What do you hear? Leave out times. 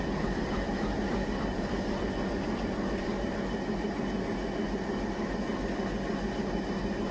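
A WDM3A diesel-electric locomotive's 16-cylinder ALCO 251 engine idling steadily while the locomotive stands still.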